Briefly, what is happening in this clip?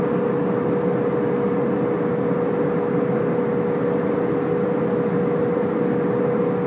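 Jet airliner in cruise flight heard inside the cabin: a constant rush of engine and airflow noise with a steady hum running through it, unchanging throughout.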